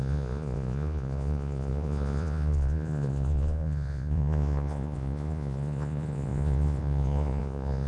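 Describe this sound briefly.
John Deere Gator utility vehicle engine revving up and down several times as it pulls through snow on rear tires that have zip ties strapped around them for grip.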